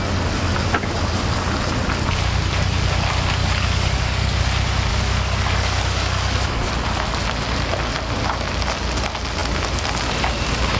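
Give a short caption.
Heavy truck's diesel engine running at low revs as the tractor-semitrailer with its long load moves slowly, under a steady hiss.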